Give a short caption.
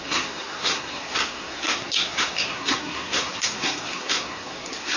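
A person eating rice and fish curry by hand: close, wet chewing and mouth clicks, with fingers squishing and mixing the rice.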